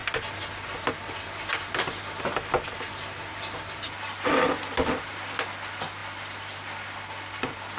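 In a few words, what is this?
wood fire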